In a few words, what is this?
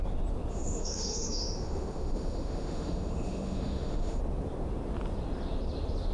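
brown creeper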